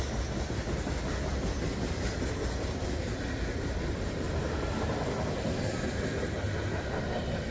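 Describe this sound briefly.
Train rolling past for the whole stretch, a steady heavy rumble with the wheels clacking over the rails.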